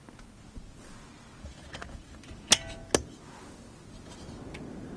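RV escape window latches being flipped open by hand: a few light clicks, then two sharp snaps about half a second apart, the first ringing briefly.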